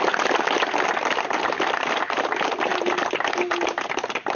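A crowd of people applauding, a dense steady clapping that cuts off suddenly near the end.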